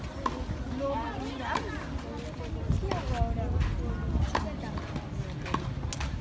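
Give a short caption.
Tennis balls struck by rackets in a practice rally on a grass court: sharp pops.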